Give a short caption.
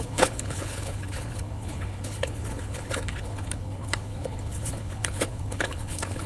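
Irregular light plastic clicks and knocks from a Hero Honda motorcycle's headlight cowl being handled and pressed back into place, over a steady low hum.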